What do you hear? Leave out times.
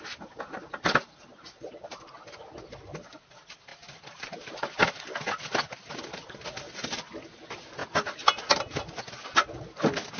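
Domestic chickens clucking softly.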